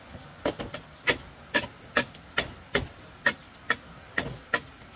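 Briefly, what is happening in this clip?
A steady, high chorus of insects.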